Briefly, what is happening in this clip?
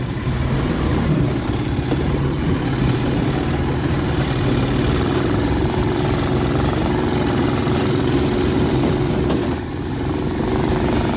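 The engine of a 1980s Argo 8x8 amphibious ATV running steadily under way, heard close over the open engine bay.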